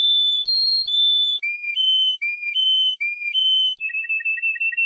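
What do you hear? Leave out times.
Male canary singing a long stanza of clear whistled tours. It gives a rapid run of repeated notes.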